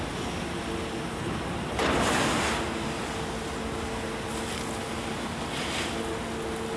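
Kobelco hydraulic excavator's diesel engine running steadily under load with a steady hum of tones as it works the bucket. A loud rushing burst lasting under a second comes about one and a half seconds in, with fainter short rushes later.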